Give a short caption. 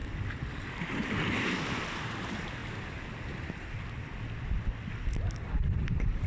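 Seawater surging and foaming through a narrow channel between rocks.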